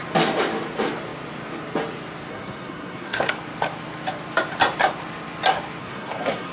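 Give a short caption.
Noodle-shop kitchen clatter: ceramic bowls and metal utensils knocking and clinking over a steady background hum.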